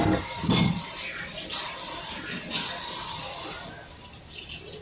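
Kitchen tap water running and splashing in the sink as grits are rinsed in a bowl, with two dull knocks in the first second.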